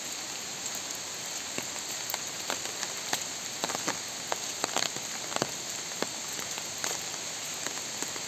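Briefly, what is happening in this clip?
Steady hiss of rain falling on forest foliage and a wet road.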